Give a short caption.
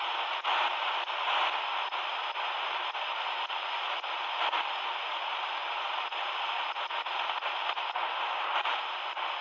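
XHDATA D-219 shortwave portable radio giving a steady hiss of static while being tuned across the 4.75–5.06 MHz shortwave band.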